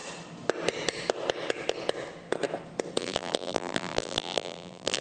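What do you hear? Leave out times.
Knife tapping the hard, blistered crackling of roast pork belly.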